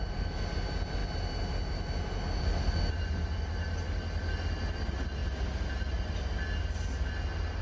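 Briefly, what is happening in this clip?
Diesel-electric freight locomotives passing at close range.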